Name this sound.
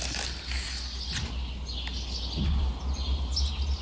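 ambient noise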